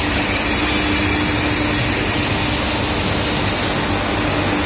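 Steady machine hum with a constant low tone over a rushing noise, unchanging throughout.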